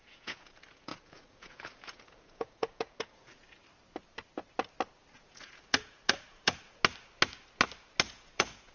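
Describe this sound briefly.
Hammering on a wooden pallet-board frame with the back of a hatchet: a few scattered knocks.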